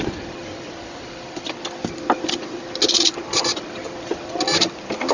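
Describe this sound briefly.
Cordless drill driving screws through cleats into the hull, in several short bursts of rapid clicking.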